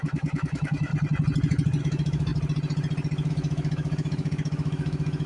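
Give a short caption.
Outrigger fishing boat's engine running steadily under way, with a fast even pulse.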